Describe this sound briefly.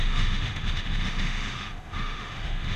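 Gusty wind buffeting the GoPro's microphone, a rough rumble that swells and eases. Underneath, a faint steady tone of a distant tornado warning siren.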